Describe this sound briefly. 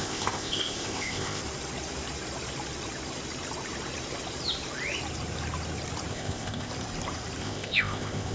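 Water from a small pump jetting out of a thin plastic tube and splashing onto a toy tractor, a steady pouring and trickling with a few brief high plinks.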